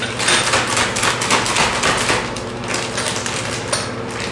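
Thick plastic piping bag crinkling and crackling as it is handled and held open, in a dense run of crackles over the first couple of seconds and a few smaller ones after, over a faint steady hum.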